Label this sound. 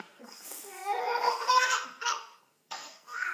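baby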